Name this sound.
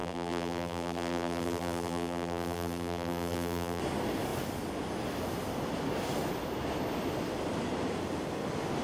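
freight train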